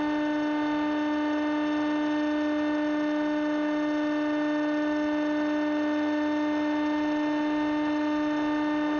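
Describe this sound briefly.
Model aircraft's motor and propeller heard from the onboard camera: a steady hum held at one unchanging pitch, over a haze of air rush.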